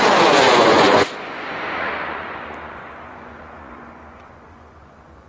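A high-power model rocket's J-250 solid motor at liftoff: a loud, harsh roar that cuts off suddenly about a second in as the motor burns out. Then a rumbling echo off the surrounding trees fades away over the next few seconds.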